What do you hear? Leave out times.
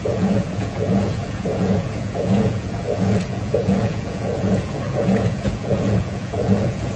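GE Imagination 10 kg top-load washing machine agitating a load of sofa covers.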